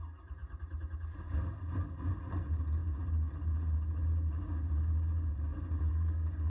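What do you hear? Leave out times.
A race-built LSX V8 in a drag-prepped Camaro fires up and settles into a loud, choppy idle as it pulls slowly forward. It is heard from inside the stripped cabin.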